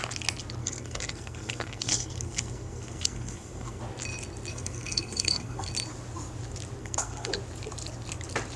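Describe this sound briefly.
A Maltese dog crunching and chewing hard homemade sweet-potato dog cookies from a plate: short crisp crunches at irregular intervals, over a steady low hum.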